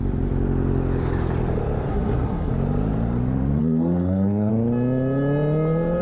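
Sport motorcycle engine accelerating hard, its pitch climbing steadily for several seconds under a rush of wind noise, then cutting off abruptly with a click near the end.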